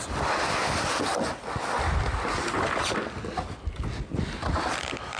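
Packaging rustling and scraping as the upright vacuum's main body is pulled out of its shipping box, with a few knocks; loudest in the first half.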